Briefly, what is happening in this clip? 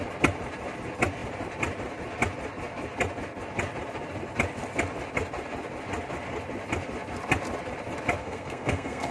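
Fishing boat's engine running steadily, with frequent sharp knocks at uneven intervals over it.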